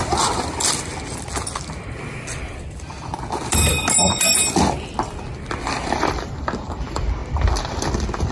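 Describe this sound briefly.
Stainless-steel shuriken thrown into a clay target.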